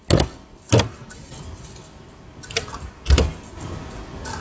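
Computer keyboard keystrokes: two sharp key clicks about half a second apart, then a louder, heavier keystroke a little over three seconds in.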